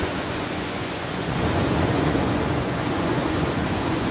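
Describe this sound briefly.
Sea waves breaking and washing on a shingle beach.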